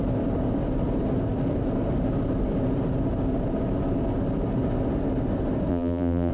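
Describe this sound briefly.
Steady road and engine noise inside a car cruising at highway speed, with a constant low drone. It fades in over the first moment.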